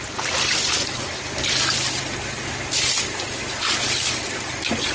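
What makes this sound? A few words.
water splashing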